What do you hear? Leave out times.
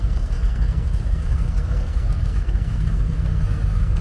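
An engine idling steadily, a low, even hum with no change in speed.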